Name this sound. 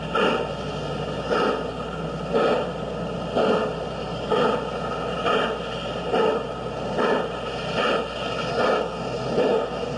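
steam locomotive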